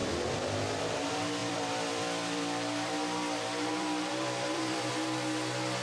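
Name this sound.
pulling tractor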